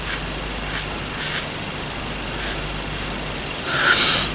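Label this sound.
marker pen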